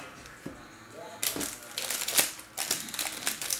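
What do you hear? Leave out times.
Bowman trading-card pack wrappers crinkling as packs are opened and handled, in irregular bouts with short quieter pauses between.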